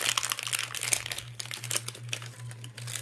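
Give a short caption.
Plastic toy packaging crinkling and rustling in several long bursts as it is handled and unwrapped, with some tearing. It thins out to scattered small crackles in the later part. A steady low hum runs underneath.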